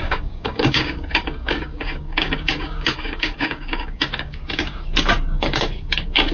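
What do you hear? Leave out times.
Small nuts being spun down by hand onto the studs of a Lambretta gearbox end plate: a long run of quick, irregular light metallic clicks and ticks.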